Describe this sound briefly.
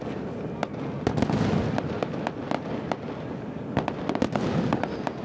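Fireworks display with aerial shells bursting in quick, irregular succession: many sharp bangs over a steady wash of noise.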